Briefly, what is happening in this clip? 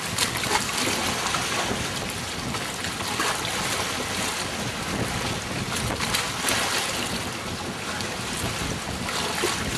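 Steady wind noise buffeting the microphone, a continuous low rumbling rush.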